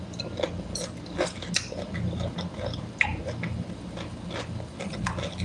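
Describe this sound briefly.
Close-up eating sounds: a metal fork clicking and scraping against a ceramic bowl in irregular sharp ticks, with chewing and biting of the food, over a faint steady low hum.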